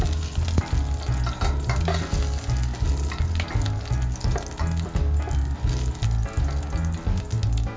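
Garlic cloves sizzling in hot cooking oil in a stainless steel pot, with many small crackles and pops, and a wooden spatula scraping and knocking against the pot as they are stirred.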